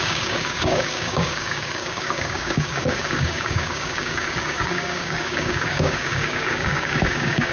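Chopped onions sizzling as they fry in hot oil, the sizzle slowly fading after they go in. A metal spoon stirs them, clicking and knocking against the metal pot several times, most often near the end.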